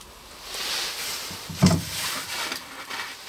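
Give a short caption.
A few scattered thumps and scrapes.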